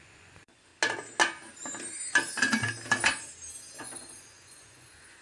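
Metal clinks and knocks of a utensil against an aluminium pressure-cooker pot: a quick cluster of sharp strikes with a ringing tone, starting about half a second in and ending about three seconds in.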